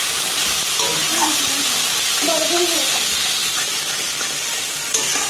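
Onion, cashew, garlic and ginger masala paste sizzling steadily in hot oil in a kadai, stirred with a metal spatula. A couple of light clicks from the spatula come near the end. This is the stage of frying the spice paste down.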